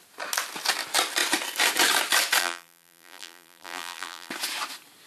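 Perforated tear strip being ripped off a cardboard mailer: a dense run of crackling snaps for about two seconds, then a short pause and quieter crackling of the cardboard as it is pulled open.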